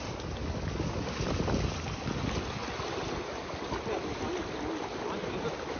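River water rushing steadily, with wind rumbling on the microphone.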